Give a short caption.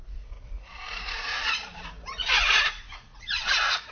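Peacock calling over and over: a series of loud, harsh cries, some in quick pairs.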